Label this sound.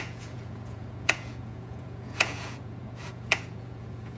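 fence energizer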